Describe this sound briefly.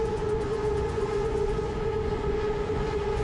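Train running at a steady speed.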